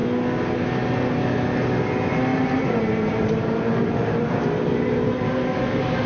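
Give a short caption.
Ferrari 488 Pista's twin-turbocharged V8 driven hard on track, its pitch rising and falling again and again as the car accelerates, changes gear and brakes.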